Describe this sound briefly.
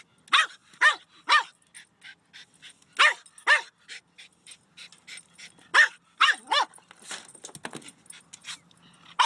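Dog barking over and over in short, sharp barks, coming in quick runs of two to four with brief pauses between.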